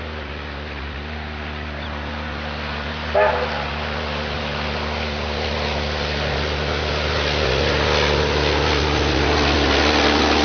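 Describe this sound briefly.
A train approaching and passing.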